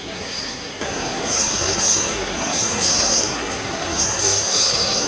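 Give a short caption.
Steady hissing background noise of an animal enclosure.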